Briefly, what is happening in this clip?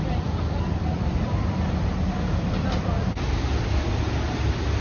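Engines of a Thames river-bus catamaran running steadily under way, a low hum under the rushing noise of its churning wake.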